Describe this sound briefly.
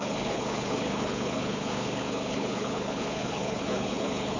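Portable bandsaw mill running on its gas engine, its band blade sawing through a black walnut round.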